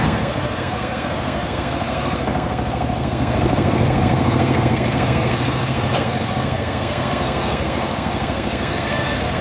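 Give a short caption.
Homemade band sawmill running and ripping teak boards, the blade sawing through the wood over a steady machine drone.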